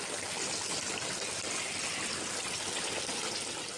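Meat and potato curry sizzling in an aluminium wok: a steady hiss with fine crackles.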